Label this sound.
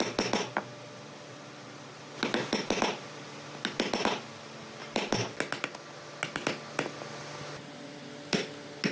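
mallet and chisel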